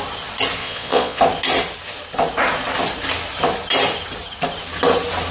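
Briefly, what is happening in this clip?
Metal spoon stirring sliced onions, chillies and coconut frying in coconut oil in a black wok, with irregular clicks and knocks of the spoon against the pan.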